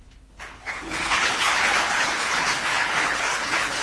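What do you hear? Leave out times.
The last note of a choir fades away.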